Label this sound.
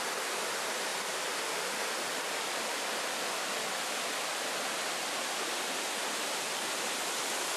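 waterfall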